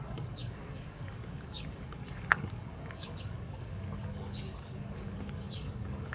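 Birds chirping now and then over a low steady hum, with one sharp click about two seconds in.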